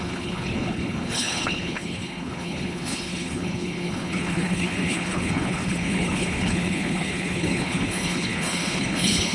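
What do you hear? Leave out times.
Metal lathe running steadily with a low hum, spinning a split bushing in its three-jaw chuck.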